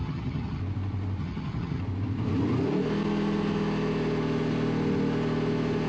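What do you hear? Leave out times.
Honda VFR800 VTEC's V4 engine running in gear at steady revs, held up so the gear indicator can learn the gear.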